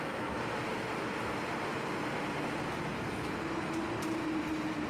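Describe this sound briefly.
Interior running noise of an MTR M-Train metro car, heard by a passenger door.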